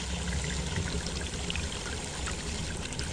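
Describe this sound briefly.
A thin stream of water pouring steadily from a toy water pump's small metal outlet pipe into a shallow pool of muddy water.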